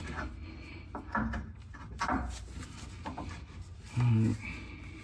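Rubbing and scraping with a few sharp knocks as a gloved hand works a red lowering coil spring loose from its seat on a Buick Grand National's rear axle, with a short low grunt about three and a half seconds in.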